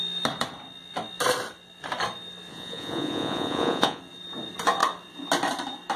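Sharp metallic clanks and knocks, about nine or ten spread out, as an aluminium pressure cooker's lid is handled and fitted onto the pot.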